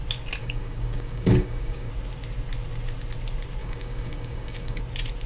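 Light clicks and taps of small metal and plastic spinning-reel parts being handled as the rotor nut is unscrewed by hand, with one louder knock about one and a half seconds in. A steady low hum runs underneath.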